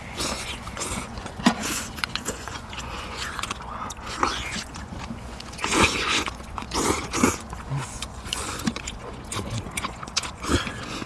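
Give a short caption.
Several people chewing and biting into braised spicy seafood and noodles, with irregular clicks throughout.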